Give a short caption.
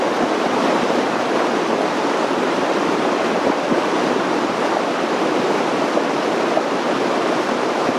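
Steady rushing of a flowing stream.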